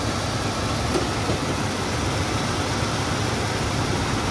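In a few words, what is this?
car engine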